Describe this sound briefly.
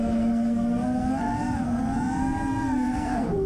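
Four brushless motors of a 6S freestyle FPV quadcopter (T-Motor F40 Pro IV 1950KV) spinning three-blade props, heard from the onboard camera: a steady buzzing whine that follows the throttle.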